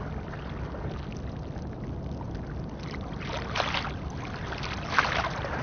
Ouistreham, France - Rocks, Ouistreham, France
Water along the rocks at Ouistreham, France
1 May 2016, 15:30